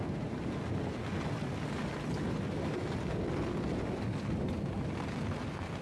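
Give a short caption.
Heavy rain pouring down in a squall, an even, steady hiss with a dense low rumble underneath.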